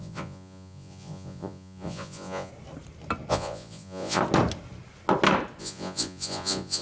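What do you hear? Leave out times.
Light metal clicks and knocks from lineman pliers and wire-rope cable being handled against a cast-aluminium snake-tong handle on a wooden bench.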